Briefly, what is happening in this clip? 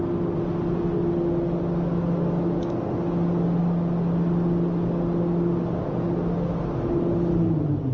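A large motor-driven machine runs steadily with a loud rushing noise and a constant two-note hum.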